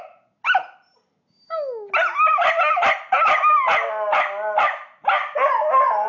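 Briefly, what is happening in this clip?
Australian cattle dogs howling together in high, wavering wails, mixed with sharp yips.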